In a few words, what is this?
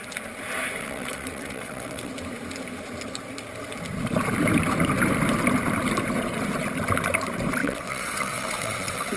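scuba bubbles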